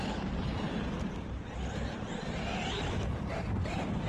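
Traxxas Maxx 4S electric RC monster truck driving across gravel, its Surpass 4076 2200kv brushless motor whining, with a rising whine as it speeds up about three seconds in.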